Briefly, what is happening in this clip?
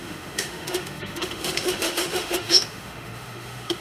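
Mumtaz Sons sewing machine stitching a seam.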